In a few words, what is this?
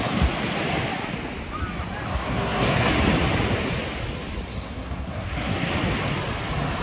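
ocean waves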